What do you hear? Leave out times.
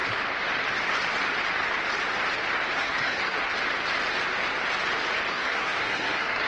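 Large audience applauding in a concert hall, a dense, steady applause that holds at an even level throughout.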